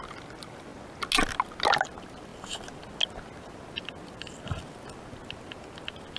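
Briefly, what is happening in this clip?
Underwater sound picked up by a camera in a waterproof housing over a pebbly seabed: scattered sharp clicks and crackles.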